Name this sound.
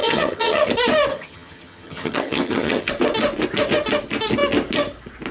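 squeaky toy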